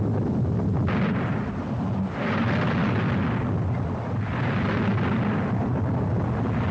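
Mount Etna's ash crater erupting: a steady low rumble under a loud hissing roar that surges about four times, each surge lasting a second or more.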